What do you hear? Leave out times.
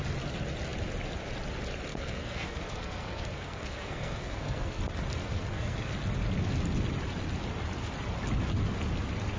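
Heavy monsoon rain pouring steadily, a dense hiss of drops striking the ground.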